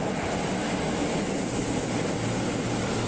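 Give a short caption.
JR East 205 series (3100 sub-series) electric trains in an underground station.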